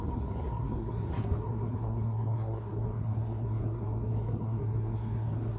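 Steady low hum of indoor room noise, with a faint steady higher tone above it.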